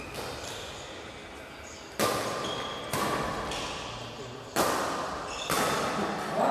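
Badminton rackets striking a shuttlecock in a rally: four sharp hits about a second apart, each ringing out in the hall's echo. A voice calls out near the end.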